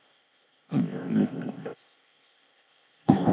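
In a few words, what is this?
human voice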